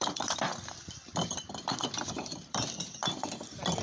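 Fired clay bricks knocking and clinking against one another as they are tossed and stacked by hand: a string of sharp, irregular clacks, one every half second or so.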